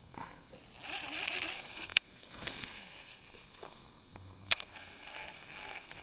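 Fishing tackle being handled in a small boat: two sharp clicks about two and a half seconds apart, with soft rustling and splashy handling noise between them, over a steady high hiss.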